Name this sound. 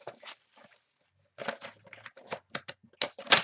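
packaging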